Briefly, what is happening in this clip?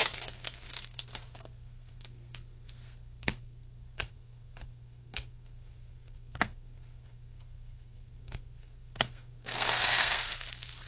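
Trading-card pack wrappers crinkling and tearing open in several bursts.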